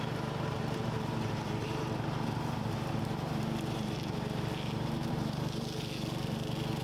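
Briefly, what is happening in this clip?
Ride-on lawn mower's engine running steadily while it is driven slowly in first gear into overgrown brush.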